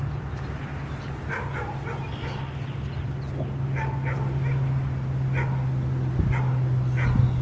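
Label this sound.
animal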